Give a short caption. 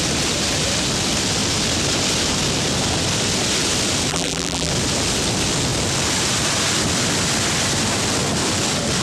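Small tiller-steered motorboat running fast on a river: a loud, steady rush of wind and water spray with no distinct engine note standing out.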